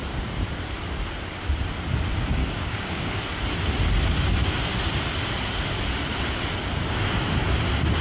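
Ocean surf surging and churning in a punch bowl, a collapsed sea cave below a bluff, with a steady rushing sound and a deep rumble. It swells about three and a half seconds in as a wave spills in through the cave mouth and then pours back out over the rock ledge.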